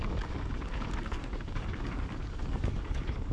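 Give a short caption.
Mountain bike ridden fast down a dirt trail: a steady wind rumble on the microphone over the rattle and clatter of tyres and bike on rough ground, with many sharp knocks.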